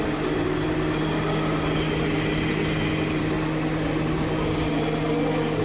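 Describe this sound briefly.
Truck-mounted aerial work platform running, a steady mechanical hum.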